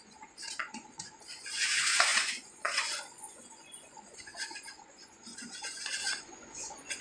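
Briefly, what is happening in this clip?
A knife cutting through a baked pizza on a steel plate.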